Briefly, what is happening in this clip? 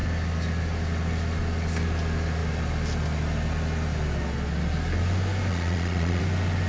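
Case IH CVX 1170 tractor's diesel engine pulling a plough through hard ground, heard from inside the cab: a steady low drone of an engine under heavy load.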